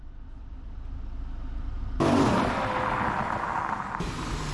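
A low rumble for the first two seconds. Then, about two seconds in, the BMW M3's V8 engine runs as the car drives slowly up.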